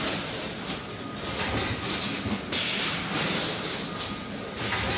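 Chicken-nugget pouch packing line running: conveyor belts and machine parts give a steady rattling clatter, with a rushing hiss that swells every second or two.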